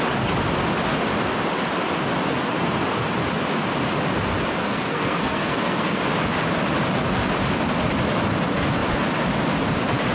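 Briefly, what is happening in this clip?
Steady rushing of the Hokitika River's rapids in the gorge below, an even hiss of fast-moving water with no change throughout.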